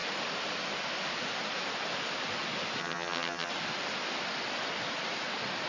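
Steady, even outdoor rushing noise with no distinct events, holding at one level throughout.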